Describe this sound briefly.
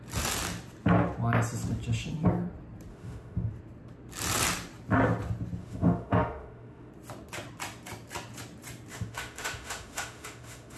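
Tarot cards being shuffled and handled.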